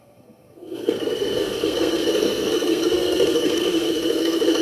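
A 60-year-old Singer 301 sewing machine starts about a second in and then runs steadily, stitching a seam along a quilt strip set.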